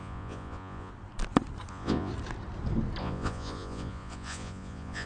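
Hands working a Kenworth W900L's hood latch: a series of metal-and-rubber clicks and knocks, the loudest about a second in.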